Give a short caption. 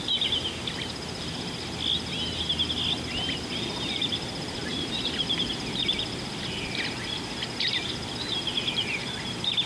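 Wild birds chirping.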